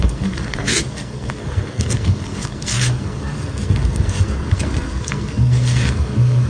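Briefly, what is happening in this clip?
A glue stick rubbed over paper, with light paper rustling and small handling taps on a tabletop.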